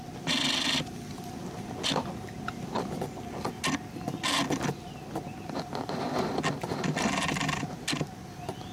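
Close rustling and scuffling with sharp clicks, from macaques moving and foraging right by the microphone: two short loud rustling bursts and several sharp clicks, over a faint steady tone.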